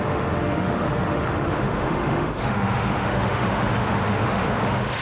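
Steady noise of a shop with a low, even hum, unchanging while work goes on, with a faint brief hiss a little past halfway; it cuts off suddenly just before the end.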